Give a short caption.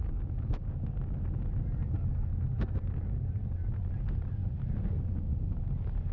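Wind buffeting the microphone on the open deck of a moving water taxi, over the boat's steady low rumble as it runs through the water.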